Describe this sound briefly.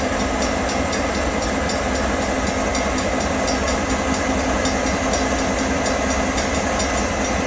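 Diesel-electric freight locomotives idling: a steady engine rumble with a constant hum that does not change.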